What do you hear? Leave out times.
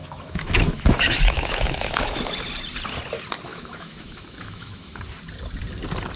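Water splashing and several sharp knocks and thumps on the deck of a bass boat while a hooked bass is brought in at the boat's side.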